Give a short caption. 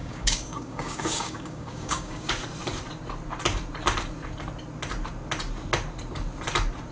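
A person chewing and eating close to the microphone, with irregular wet mouth clicks and smacks; the food is bacon kimchi fried rice and dumplings.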